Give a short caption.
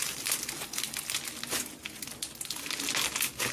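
Hands squeezing and kneading slushie bead slime, the beads giving a dense, irregular crackling.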